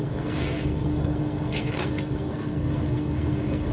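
Soft rustling of clothes being handled, over a steady low hum, with a single sharp click about two seconds in.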